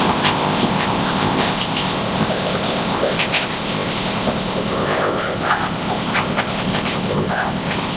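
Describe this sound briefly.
Compressed air hissing from an air blow gun, blowing dust off the wide belt sander.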